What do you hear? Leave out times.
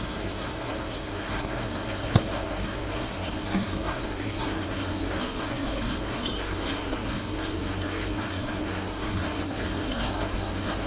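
Aquarium filter running: a steady trickle and splash of circulating water under a faint, steady hum.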